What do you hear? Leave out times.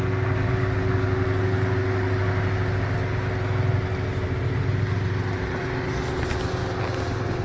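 Restored late-1920s Verity Orbit oscillating desk fan running after rewiring, its motor humming steadily.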